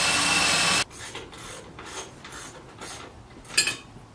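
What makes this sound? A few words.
drill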